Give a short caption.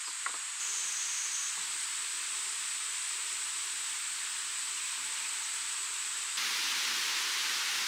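Outdoor forest ambience: a steady high hiss with a thin, steady high-pitched tone over it, broken by a few light clicks and knocks.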